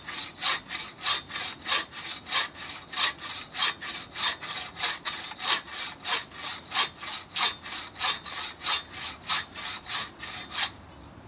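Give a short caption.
TrailBlazer 24-inch takedown buck saw cutting through a 10-inch log.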